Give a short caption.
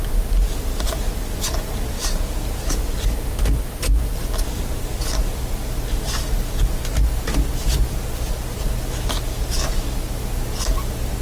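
Glossy 2016 Panini Phoenix football cards being flipped through by hand: scattered light clicks and slaps of card against card. A few louder knocks come through.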